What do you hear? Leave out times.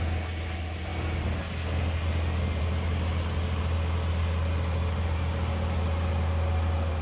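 Antique tractor engines running at low speed as tractors pass one after another.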